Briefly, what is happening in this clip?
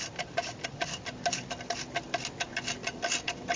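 Ratchet clicking in quick, even strokes while quarter-inch cap bolts are driven into a lead pot's cast-iron crucible, with a few scattered metal clicks later.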